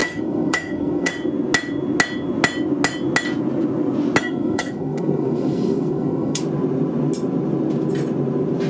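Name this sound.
hammer on anvil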